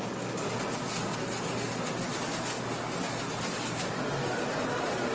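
Street-food stall ambience: a steady hiss with a few faint clicks.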